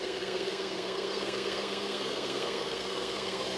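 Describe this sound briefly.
Backhoe loader's diesel engine running under load as it pushes sand with its front bucket.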